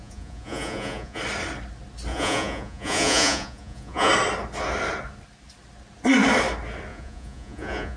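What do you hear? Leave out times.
A man breathing hard through a set of bicep curls.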